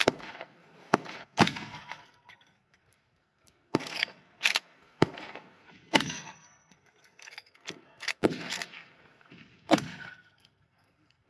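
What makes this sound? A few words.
rifle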